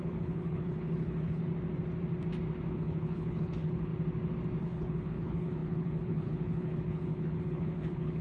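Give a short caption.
Steady hum inside the cabin of an Airbus A318-111 taxiing, its CFM56 engines at idle, with two steady low tones and a few faint clicks.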